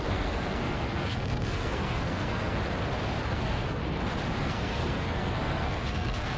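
Steady wind rush buffeting the microphone of a handlebar-mounted camera on a scooter riding at speed.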